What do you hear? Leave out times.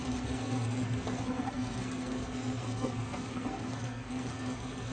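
SAGA A3 Pro decal die-cutting plotter running as its cutting head works across a holographic sticker sheet: a steady low motor hum.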